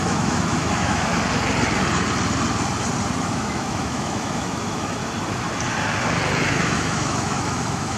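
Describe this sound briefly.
Road traffic noise: vehicles passing, the sound swelling and fading several times.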